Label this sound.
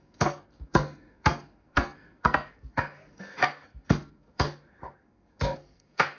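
table slap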